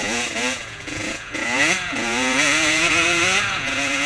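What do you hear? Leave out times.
Dirt bike engine revving up and easing off over and over as the rider accelerates and shifts along a trail.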